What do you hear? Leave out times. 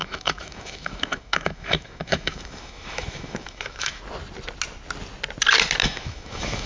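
Small metallic clicks of two .308 Winchester cartridges being pressed into a detachable rifle magazine.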